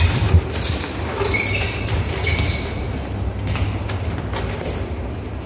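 Footsteps and handling noises in a tiled lobby, with a sharp knock just under five seconds in.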